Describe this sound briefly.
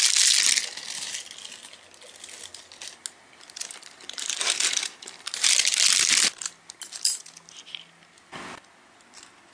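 Thin plastic bag crinkling and rustling in bursts as a pan-fried pork bun is handled and pulled apart with chopsticks inside it.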